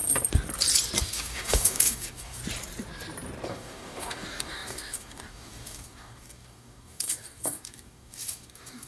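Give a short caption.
Metal chain rattling and clinking in faint, scattered clinks.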